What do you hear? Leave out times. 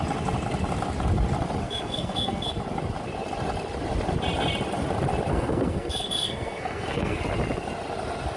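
Continuous low rumble of a vehicle moving along an asphalt road, with scattered knocks and a few short, high, rapidly pulsing rings.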